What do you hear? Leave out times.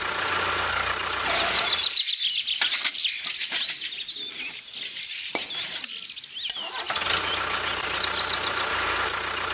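A small motor running steadily, a low hum under a higher whine.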